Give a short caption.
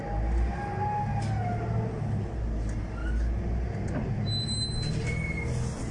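City bus engine running.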